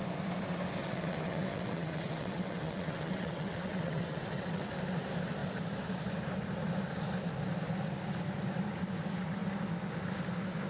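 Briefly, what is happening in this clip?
Steam locomotive hauling a freight train, its exhaust growing steadily louder as it approaches and passes.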